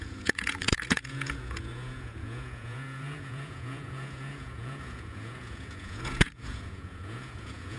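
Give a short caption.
Ski-Doo MXZ 700 snowmobile's two-stroke engine running low and steady.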